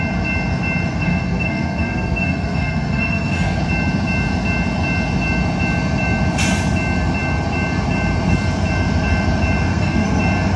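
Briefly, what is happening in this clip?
A CN freight train rolls past close by, with locomotive and freight cars rumbling.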